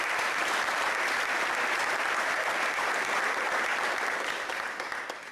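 Audience applauding, a dense clatter of many hands that fades out near the end.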